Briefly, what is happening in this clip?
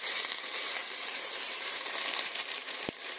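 Meat sizzling in a little oil in an enamelled pot as raw pieces are dropped in by hand, a steady frying hiss with a few faint clicks.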